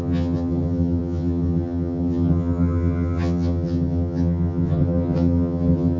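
Steady low rumble of a car on the move, heard from inside the cabin, with a few faint clicks.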